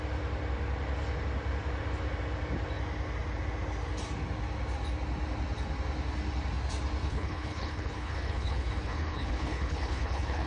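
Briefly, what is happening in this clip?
Amtrak GE P42 locomotive's V16 diesel engine idling with a deep, steady rumble as the train rolls past.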